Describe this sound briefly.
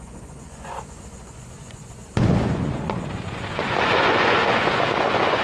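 Aerial firework display shells bursting in the sky: several sharp bangs.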